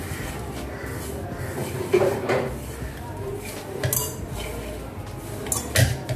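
Hand rubbing ghee into flour in a stainless steel bowl, mixing moyan into dough flour: a steady rustle of flour, with about three sharp knocks of the hand against the bowl's metal side.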